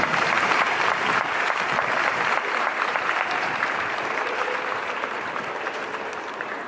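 Spectators applauding with many quick hand claps, the clapping dying away gradually over the last few seconds.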